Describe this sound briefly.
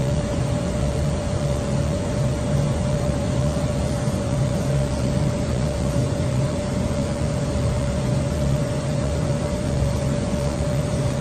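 WFL M35G Millturn CNC turning center running with its spindle turning the workpiece: a steady machine hum with a haze of noise.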